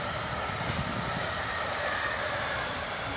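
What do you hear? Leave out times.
An electric freight locomotive and a long intermodal train of trailer-carrying wagons passing at speed.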